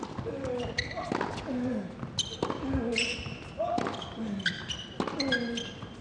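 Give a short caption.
Tennis rally on a hard court.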